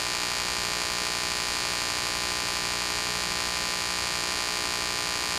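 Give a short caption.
Steady electrical hum with hiss and nothing else: no crowd, whistle or play sounds, the noise floor of a soundtrack-less film transfer.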